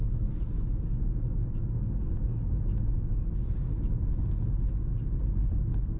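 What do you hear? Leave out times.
Car driving at road speed: a steady low rumble of road and engine noise.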